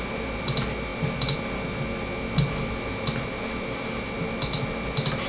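Computer mouse clicking, about eight sharp clicks spread irregularly over several seconds, some in quick pairs.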